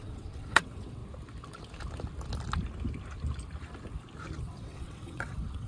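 Liquid trickling from a plastic bottle into a steel bowl of fishing bait, faint, with one sharp click about half a second in.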